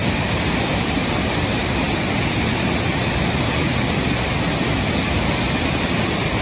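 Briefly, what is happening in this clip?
Wide, low curtain waterfall pouring over a rock ledge onto a rocky riverbed: a steady, unbroken rush of falling water.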